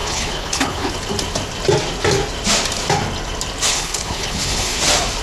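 Long metal tongs clinking against stainless steel utensils and the metal drum as they are stirred about in steaming hot water, with water stirring underneath. There are several separate metallic knocks, irregularly spaced.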